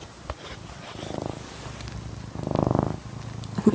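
Ragdoll cat purring close to the microphone, a fine rapid rumble that swells with each breath about every one and a half seconds.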